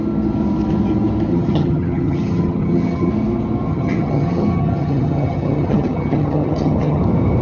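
Alstom Citadis X05 light rail vehicle running, heard from inside the passenger cabin: a steady low rumble and hum with a few faint steady tones above it, and a single short knock about six seconds in.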